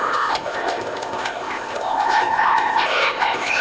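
Football spectators and sideline voices shouting and cheering during a running play, many voices overlapping, with one long drawn-out shout about two seconds in.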